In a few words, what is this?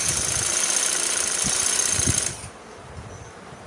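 sewing machine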